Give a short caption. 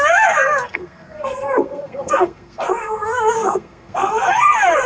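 Two-day-old Vizsla x Labrador puppies crying while they nurse: a string of high, wavering, mewing squeals.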